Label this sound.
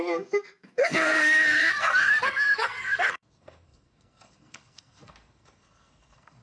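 dog howl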